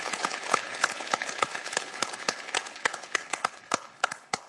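Applause from several people clapping, dense at first, then fading and thinning to scattered separate claps toward the end.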